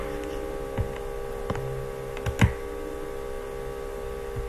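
Steady electrical mains hum, with a few scattered computer keyboard key clicks.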